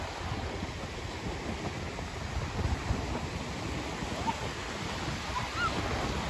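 Ocean waves breaking and washing on a beach, a steady rushing noise.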